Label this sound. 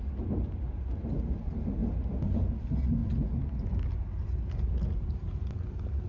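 train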